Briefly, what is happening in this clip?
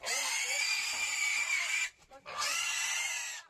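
A domestic pig squealing in distress as it is caught and held by people, long loud squeals one after another with short breaks.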